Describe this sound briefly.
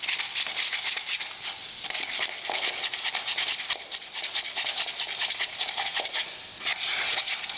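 Geopolymer cement powder and liquid hardener being stirred by hand with a spatula in a plastic cup: quick, continuous scraping and clicking strokes against the cup, with a few brief pauses. This is the binder being worked toward a fluid resin.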